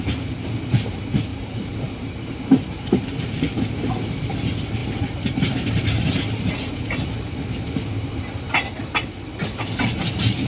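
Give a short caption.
Train running on the rails.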